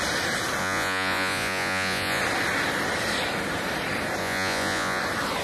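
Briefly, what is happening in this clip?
Gas welding torch flame hissing steadily while it heats and welds two 20A steel pipes laid side by side.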